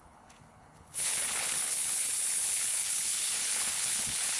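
A Comet 'Dicker Brummer' ground firework catches about a second in and sprays sparks with a loud, steady hiss that holds to the end.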